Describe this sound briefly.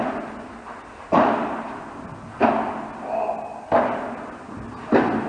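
Padel rally.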